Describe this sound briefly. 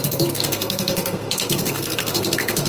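A fork beating raw eggs in a stainless steel bowl: rapid, light clicking of the tines against the metal.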